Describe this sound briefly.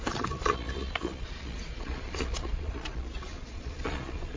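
Handling noise from wiring harnesses and plastic connectors being moved about inside a car's dashboard: cable rustling with irregular light clicks and taps.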